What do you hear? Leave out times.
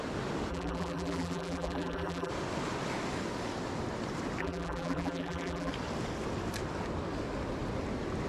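Sea surf breaking and washing over shoreline rocks, with wind on the microphone.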